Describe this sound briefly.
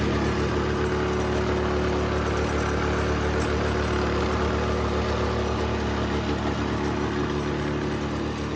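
1978 Polaris Cobra 440's two-stroke twin engine idling steadily with its exhaust fitted, which the owner says sounds a lot better.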